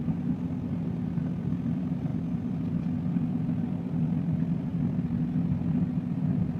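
Steady low hum, unchanging, with no other sounds on top.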